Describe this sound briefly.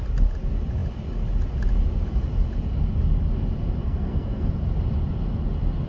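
Steady low rumble of a car heard from inside the cabin while driving on a rain-wet road: engine and tyre noise.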